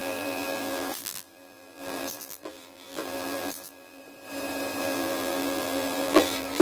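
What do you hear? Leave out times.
Hurco 5-axis CNC milling machine cutting a small metal block with an end mill: a steady high spindle whine with sharp ticks and clicks from the cutter, broken by several abrupt cuts and gaps.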